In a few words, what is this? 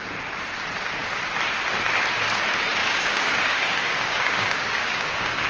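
audience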